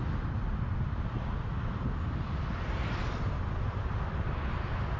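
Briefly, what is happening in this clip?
Road traffic: a steady low rumble of motor vehicles, with three brief swishes of vehicles passing close by.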